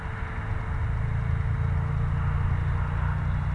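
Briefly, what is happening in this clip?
Wind buffeting the microphone with a low rumble, over the thin, steady whine of a foamboard RC plane's brushless electric motor and propeller high overhead.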